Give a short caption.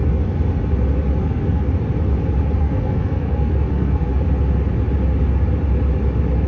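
Steady cabin roar of an Airbus A319's IAE V2500 turbofan engines in flight, heard from a window seat over the wing.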